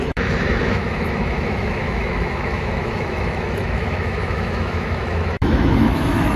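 Steady rumble of road traffic, with no clear engine note standing out. The sound cuts out for an instant twice, about half a second in and again near the end.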